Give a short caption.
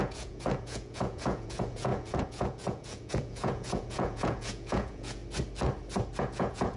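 Cleaver shredding a head of cabbage on a wooden chopping board. A few scattered knocks come first.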